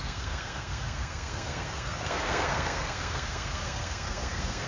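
Wind rumbling on the microphone outdoors, with a soft hiss that swells and fades about halfway through.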